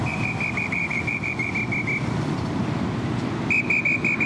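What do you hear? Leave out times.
Motorcycle and car engines running and passing through an intersection in a dense, steady rumble.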